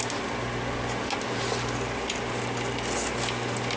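A few light clicks and taps from small fan parts being handled during reassembly, over a steady low hum.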